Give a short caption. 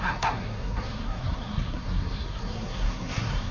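Outdoor yard ambience: small birds chirping over a steady low hum.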